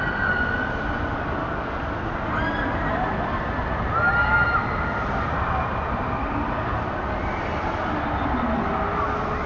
sound (mostly shouting girls) of the nearby christmas fun fair between tall houses at schillingstr.